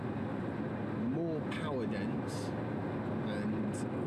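Steady road and tyre noise inside the cabin of a moving car, with a few words of a man's voice about one and a half seconds in.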